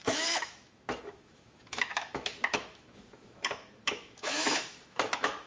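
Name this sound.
power drill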